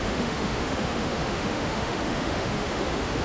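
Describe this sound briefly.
Low, wide waterfall pouring over rock ledges into a rocky creek: a steady, even rush of falling and churning water.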